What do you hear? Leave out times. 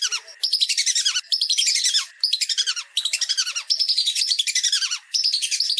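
Whistling duck (belibis) calling.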